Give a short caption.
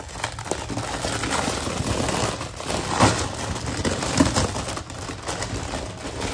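Plastic bubble wrap and a plastic bag crinkling and crackling as they are unwrapped by hand.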